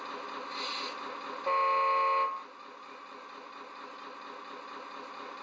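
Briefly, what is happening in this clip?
Simulated V8 engine sound from the sound module of a Tamiya Scania R620 RC truck.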